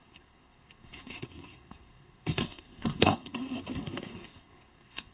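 Paper handling on a desk: a sticker and the planner page being moved and rubbed, with light rustling and crinkling that is loudest about two and a half seconds in, and a few small clicks and taps.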